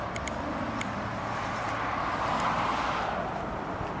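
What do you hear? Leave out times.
Steady outdoor background noise, a continuous hiss with a low rumble like road traffic, with a few faint clicks.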